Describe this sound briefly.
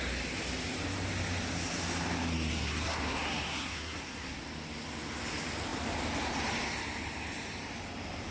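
Road traffic passing on a wet road: cars and a lorry swish by one after another, their tyres hissing on the wet asphalt, each one swelling and fading. Under it runs a low rumble of wind on the microphone.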